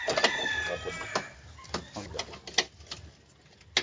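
A rooster crowing once, a drawn-out call of about a second and a half, with a few sharp clicks later on.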